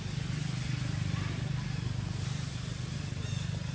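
Steady low drone of an engine running, with an even fine pulse and a broad hiss over it.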